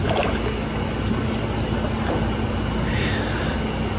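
Steady, shrill insect chorus holding one continuous high tone, with a few faint brief ticks in the first half second.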